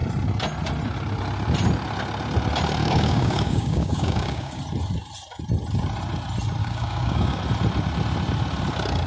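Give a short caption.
Diesel tractor engine running under load as its front-end loader digs into dry soil and raises the bucket. The engine note rises and falls with the work, with a few short knocks.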